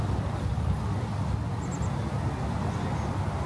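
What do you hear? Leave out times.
Steady low outdoor rumble.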